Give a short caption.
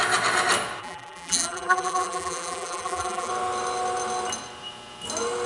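Bridgeport 2J Vari-Speed milling head's spindle drive running with a steady multi-tone mechanical whine.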